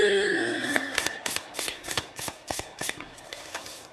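A deck of oracle cards being shuffled by hand, the cards sliding and tapping against each other in short irregular clicks, about three or four a second. A faint falling hum at the start fades out within the first second.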